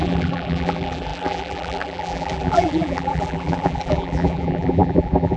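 Footsteps of people walking over grassy, stony ground, with wind rumbling on the microphone; the steps come through more clearly in the second half.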